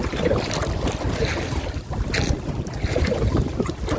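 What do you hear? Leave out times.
Wind rumbling on the microphone, with scattered light knocks and clicks throughout.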